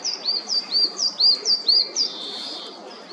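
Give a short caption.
European greenfinch singing.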